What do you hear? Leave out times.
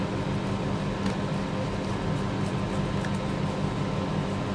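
Steady background hum with a few faint light clicks of a small hand screwdriver and screws being worked.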